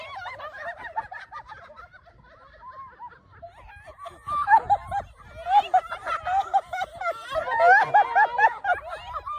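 Women laughing hard together. The laughter dies down briefly, then breaks out again about three and a half seconds in as several overlapping fits of laughter.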